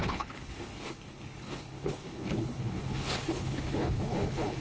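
One heavy thump about a quarter-second in, then a few faint knocks and clicks over a steady low hum.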